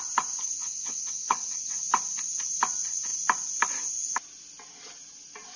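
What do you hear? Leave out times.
Kitchen knife chopping garlic on a wooden cutting board.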